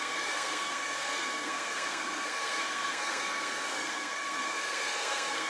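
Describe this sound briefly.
Hand-held hair dryer blowing steadily, with a constant whine over its rushing air, used to dry freshly applied chalk paste.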